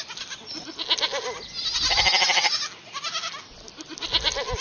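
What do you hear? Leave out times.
A group of goats bleating again and again.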